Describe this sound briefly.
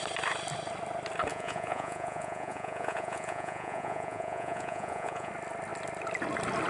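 Underwater sound heard through a dive camera housing: a steady mechanical hum over a wash of water noise.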